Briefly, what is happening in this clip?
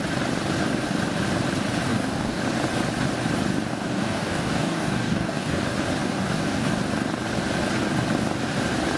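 Twin piston engines of a propeller aircraft running on the ground.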